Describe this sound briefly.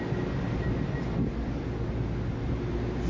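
Taiwan Railways EMU900 electric multiple unit standing at the platform, its onboard equipment giving a steady hum.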